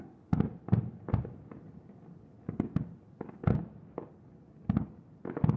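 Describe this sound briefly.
Fireworks finale: aerial shells bursting one after another in a rapid string of deep bangs.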